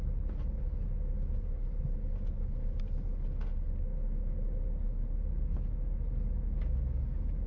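Scania S500 truck's engine running as it drives over a rough dirt lot: a steady low rumble with scattered knocks and rattles, the engine growing louder near the end.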